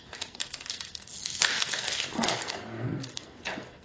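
Foil wrapper of a Pokémon booster pack crinkling as the sealed pack is picked up and handled, loudest about one and a half seconds in, with a few light taps before it.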